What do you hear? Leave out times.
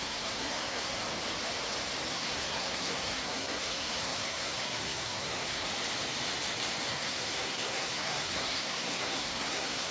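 A small waterfall cascading over rock into a shallow stream, a steady even rushing of water.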